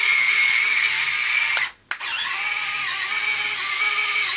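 CaDA micromotor driving a brick-built COBI BR 52 locomotive's wheels through a small gear, running with a steady high-pitched electric whine. It cuts out briefly about two seconds in, then runs on.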